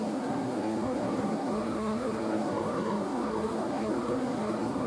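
Steady electrical hum: several constant low tones over a faint hiss, unchanging.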